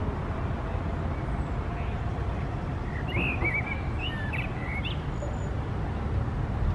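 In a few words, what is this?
blackbird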